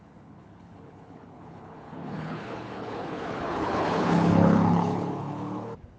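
Aston Martin DBX 707's twin-turbo V8 approaching and growing louder, loudest about four and a half seconds in, then cut off abruptly about five and a half seconds in.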